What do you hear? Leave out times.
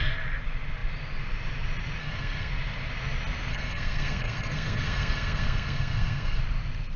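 Wind rushing over the microphone during a parachute descent under canopy.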